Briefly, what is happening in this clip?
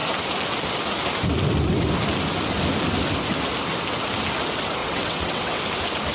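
Steady rain.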